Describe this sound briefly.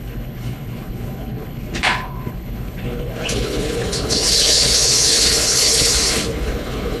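Shop sanding machine with a spinning sanding drum running steadily.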